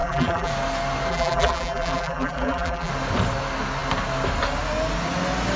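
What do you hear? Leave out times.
Iveco Acco side-loader garbage truck with its Cursor 9 engine running while the hydraulic lifting arm works a wheelie bin, with several sharp knocks of the bin against the arm and hopper.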